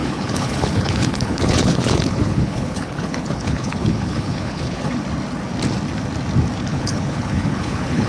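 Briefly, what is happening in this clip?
Steady engine and road noise from a slow-moving motor vehicle.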